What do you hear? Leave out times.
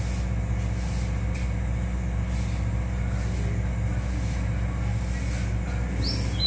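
Steady low rumble throughout.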